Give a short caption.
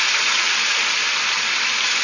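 Beech mushrooms sizzling in a hot wok with a little oil, a steady loud hiss as a spatula stirs them. The sizzle is the mushrooms' own water boiling off; mushrooms hold a lot of water.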